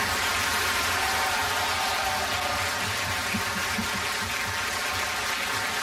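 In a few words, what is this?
applause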